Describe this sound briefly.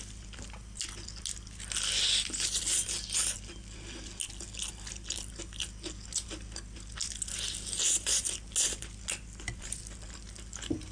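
Close-miked chewing of crispy fried chicken: sharp crunches now and then and a few bursts of crackly chewing, over a steady low hum.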